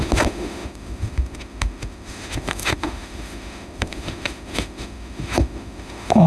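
Tarot cards being handled on a table: scattered soft clicks and taps of card against card. Near the end a woman's voice holds a long, steady 'ohh'.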